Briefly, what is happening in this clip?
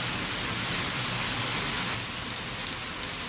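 Model trains running around a layout: a steady rushing hiss of small wheels on track and tiny motors.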